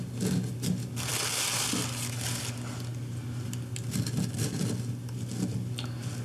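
Soft rustling and small crunches of potting soil as succulent cuttings are pushed in by hand, with a louder scraping rustle about one and a half seconds in.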